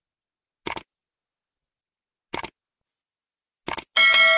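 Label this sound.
clicks and ding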